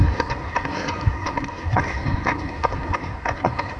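Footsteps and a wooden walking stick tapping on a paved lane while walking: irregular sharp taps, the loudest about halfway.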